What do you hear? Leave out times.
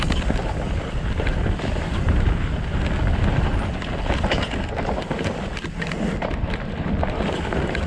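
Mountain bike ridden fast down a dirt forest trail: tyres rolling over the ground and the bike rattling over bumps in many small knocks, with a steady rumble of wind on the microphone.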